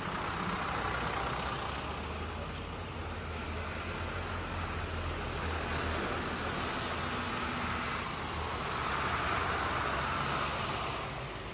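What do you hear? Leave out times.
Large diesel farm tractors driving past close by in procession, engines running with a steady low drone. The sound swells and fades as each tractor goes by.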